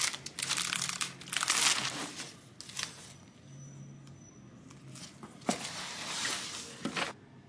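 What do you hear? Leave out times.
Packing tape ripped off a cardboard box, along with rustling and crinkling of packaging, in several separate bursts.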